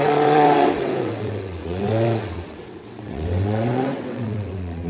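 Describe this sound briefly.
Suzuki Gypsy's engine revving hard under load as it climbs a steep mud slope.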